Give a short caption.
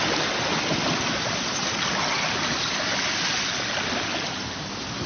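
River running fast with broken ice floes and slush during the spring ice drift.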